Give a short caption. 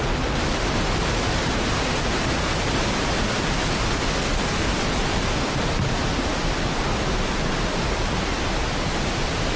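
Steady rushing of Jacob Fork creek's water running over rocks, an even hiss.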